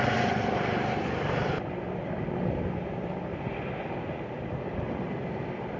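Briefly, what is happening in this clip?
Military helicopters flying past.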